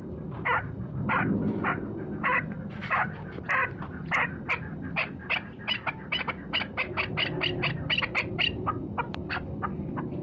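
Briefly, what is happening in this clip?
Male chukar partridge calling.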